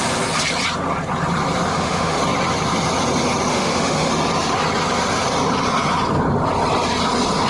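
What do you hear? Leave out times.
High-pressure drain jetter running steadily, its hose blasting water through a sewer drain choked with tree roots.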